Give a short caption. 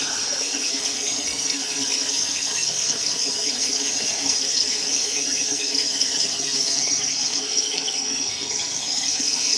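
Cylinder boring machine cutting an engine-block cylinder bore.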